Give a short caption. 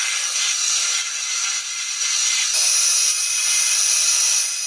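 Metal lathe running, its chuck spinning a workpiece beside the cutting tool.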